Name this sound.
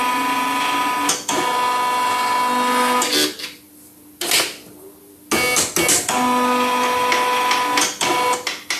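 embroidery machine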